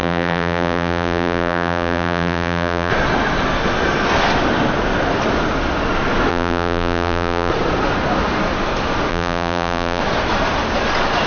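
Boeing 777-300ER jet airliner landing: a steady roar from its two GE90 turbofans through touchdown and the landing roll, with a faint whine that falls slowly in pitch.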